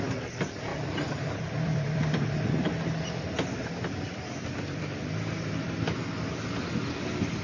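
Safari jeep's engine running steadily as it drives along a rough dirt forest track, with scattered knocks and rattles from the bumps.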